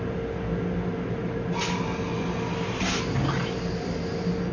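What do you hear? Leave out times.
Steady running hum and rumble of an MTA Long Island Rail Road M7 electric railcar, heard inside its small restroom, with a held tone in it. Four brief hissing sounds break through.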